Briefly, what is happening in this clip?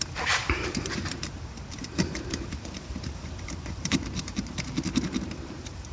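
City rake lock pick scrubbing back and forth over the pin stacks of a Master Lock M15 padlock under tension.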